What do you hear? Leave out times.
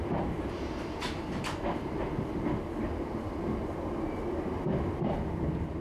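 Train wheels running slowly over the rails, heard from inside a carriage: a steady rumble with sharp knocks as the wheels cross rail joints.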